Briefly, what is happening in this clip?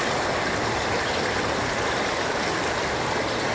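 A creek flowing steadily, an even rush of water.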